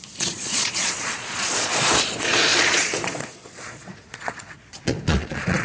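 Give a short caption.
Handling noise of a phone being carried: irregular rustling and clattering with many sharp clicks and knocks, as someone goes out through a door.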